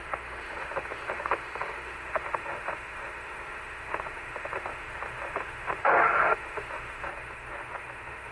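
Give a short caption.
Apollo lunar-surface radio link.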